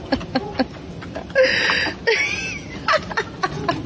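A woman laughing in quick, breathy bursts, with a longer wheezing laugh about halfway through.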